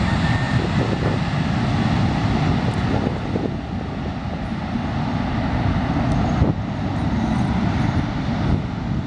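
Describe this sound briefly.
Aircraft engines passing close by.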